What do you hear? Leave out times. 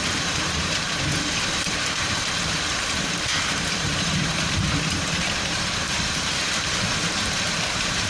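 Steady hiss of heavy rain falling, with a few sharper drop impacts standing out.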